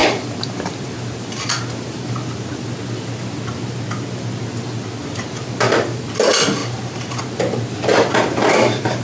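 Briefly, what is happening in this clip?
Plastic toys clicking and knocking as a baby handles them at a toy activity table.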